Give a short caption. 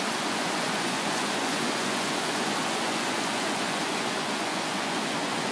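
Small ocean waves breaking and washing in over shallow surf: a steady, even hiss of surf with no single crash standing out.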